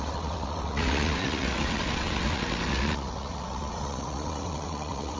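Wheel loader's diesel engine running with a steady low rumble. About half a second in, a hiss starts, then cuts off abruptly two seconds later.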